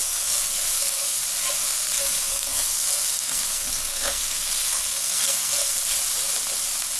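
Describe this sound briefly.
Chopped onion and curry powder sizzling in olive oil in a stainless steel frying pan, stirred with a silicone spatula: a steady frying hiss.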